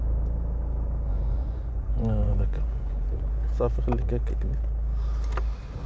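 Car engine idling, heard from inside the cabin as a steady low hum; it stops abruptly just before the end. A few short bursts of voice break in over it.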